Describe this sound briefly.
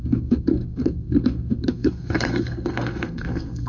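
Close-up crunching of a dry piece of edible clay being chewed.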